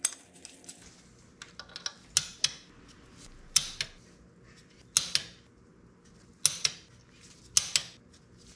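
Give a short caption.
Metal clutch parts clinking against each other as they are handled.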